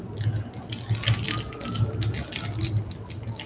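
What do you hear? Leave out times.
Small plastic packaging wrapper crinkling and crackling in quick, irregular clicks as it is handled and pulled open.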